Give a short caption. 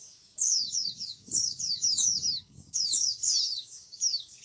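A flock of white-eyes (pleci) chirping together: many rapid, overlapping, high-pitched twittering calls, pausing briefly a few times.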